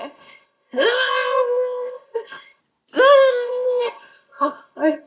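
A woman's wordless voice: two long, high, held vowel cries of about a second each, the pitch rising slightly then falling away at the end, with short small vocal sounds between them.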